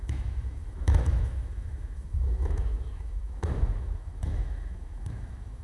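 Several dull thuds of aikido practitioners being thrown and landing on the mats in breakfalls, the loudest about half a second in, with another strong one past the middle. A steady low rumble runs underneath.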